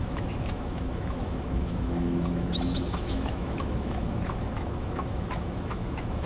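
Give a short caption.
Horse-drawn carriage ride ambience: a steady run of light ticking and tapping clicks.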